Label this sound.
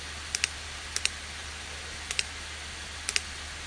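computer mouse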